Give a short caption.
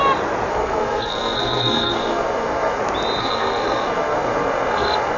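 High, thin whistle blasts of the kind a field-trial handler gives a pointing dog.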